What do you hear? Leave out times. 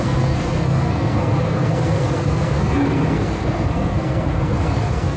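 Steady low rumble with a faint hum: background noise inside a large bus terminus building.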